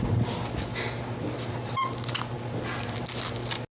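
A capuchin monkey gives one short, high squeak about two seconds in, among soft rustling and small clicks; the sound cuts off abruptly near the end.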